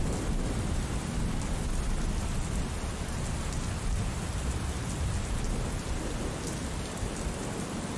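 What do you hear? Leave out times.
Steady rain with low rolling thunder.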